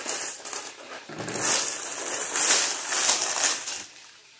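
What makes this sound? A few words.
plastic packaging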